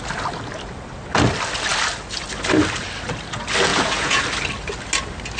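A bucket dipped into lake water over the side of a small boat: water splashing and trickling, with two loud knocks about a second and a half apart.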